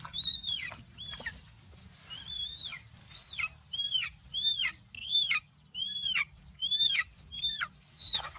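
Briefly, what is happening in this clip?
A chicken's distress calls.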